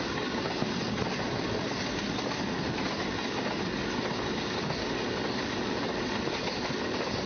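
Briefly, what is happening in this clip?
Express passenger train running at speed, heard from a coach window: a steady rush of wind and running noise, with the wheels clicking over the rail joints.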